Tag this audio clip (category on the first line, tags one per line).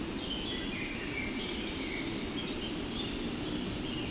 Soundscapes > Nature
phenological-recording
field-recording
natural-soundscape
Dendrophone
sound-installation
artistic-intervention
modified-soundscape
data-to-sound
soundscape
weather-data
alice-holt-forest
nature
raspberry-pi